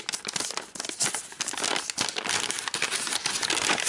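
A striped mystery bag crinkling and crackling in the hands as its sealed top is pulled open: a quick, unbroken run of sharp crackles.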